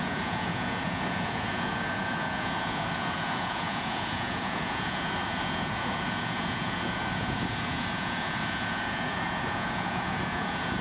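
Shockwave jet truck's jet engines running steadily: a loud, even rush with a high steady whine over it.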